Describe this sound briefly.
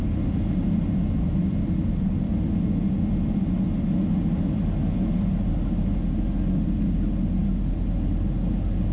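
Steady cabin noise of a Boeing 767-300ER climbing after takeoff: a loud, low rumble of the jet engines and rushing air, with faint engine tones that shift slightly in pitch.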